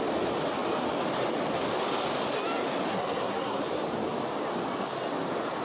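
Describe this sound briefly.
Ocean surf breaking on the shore.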